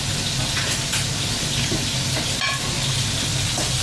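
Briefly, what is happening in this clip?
Vegetables and greens sizzling steadily in a skillet on a gas stove.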